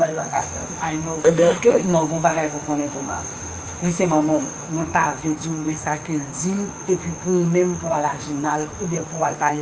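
Crickets trilling in one unbroken high-pitched tone, under a woman's speech.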